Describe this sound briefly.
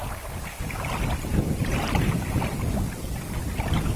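Wind buffeting the microphone: a loud, low rumble that swells and dips in gusts.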